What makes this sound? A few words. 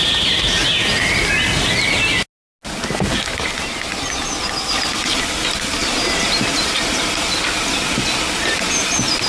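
birds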